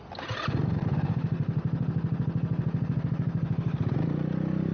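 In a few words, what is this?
scooter engine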